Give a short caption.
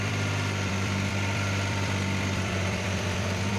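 New Holland tractor's diesel engine running at a steady speed, heard from the driver's seat, with a strong constant low hum, while pulling a rotavator through tilled soil.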